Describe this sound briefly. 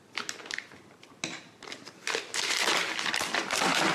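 Plastic piping bag filled with buttercream crinkling as it is handled. A few scattered soft ticks come first.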